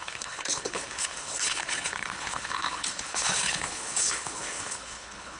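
Footsteps on gritty concrete stairs, a run of irregular crunching scuffs and clicks as shoes grind the loose debris on the steps, stopping about four seconds in.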